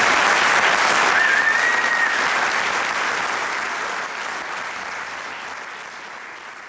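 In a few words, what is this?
audience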